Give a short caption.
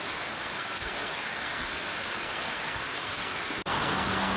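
Steady rain.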